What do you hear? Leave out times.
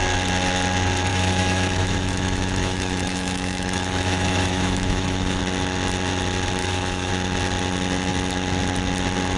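Radio-controlled float plane's motor, heard from a camera on board, running at high throttle through a takeoff from water and climb with a steady high whine.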